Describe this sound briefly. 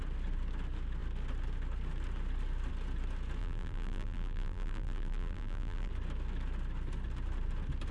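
Heavy rain on a car's windscreen, heard from inside the car as a steady hiss, over the low, steady rumble of the car's engine running while the car stands still.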